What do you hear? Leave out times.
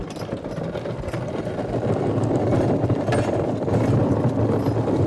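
Horse-powered sweep-driven burr mill grinding ear corn.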